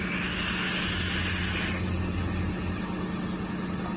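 A long draw on an e-cigarette: air hissing through the atomizer for about two seconds. Under it, the steady low hum of a washing machine running.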